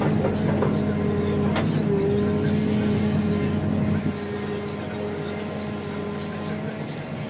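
CAT 432F2 backhoe loader's diesel engine running steadily under hydraulic load while the backhoe bucket is worked through sand, with a few short knocks near the start and about one and a half seconds in. The engine note dips briefly about one and a half seconds in and runs a little quieter for a few seconds before picking up again near the end.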